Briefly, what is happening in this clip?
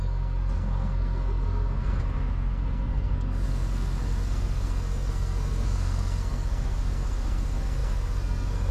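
Volvo semi truck's diesel engine running steadily, heard from inside the cab.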